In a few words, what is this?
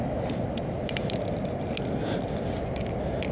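carabiner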